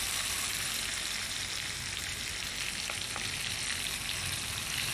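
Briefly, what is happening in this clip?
Marinated chicken legs frying in hot melted butter in a pan: a steady sizzle with a fine spattering crackle.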